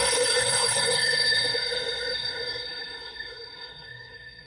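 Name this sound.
telephone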